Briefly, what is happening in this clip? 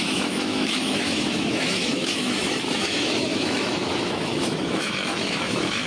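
Several motocross dirt bike engines running at low revs close by as the bikes are ridden slowly past one after another, their sounds overlapping into a steady, loud engine noise.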